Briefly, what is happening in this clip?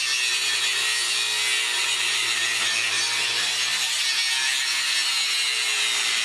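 Electric angle grinder grinding the edge of 4-inch by 1/4-inch flat steel stock, beveling it: a loud, steady grinding screech over the motor's whine.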